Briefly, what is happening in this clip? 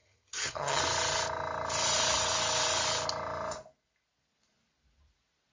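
Airbrush spraying paint.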